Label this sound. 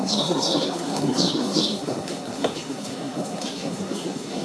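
thunder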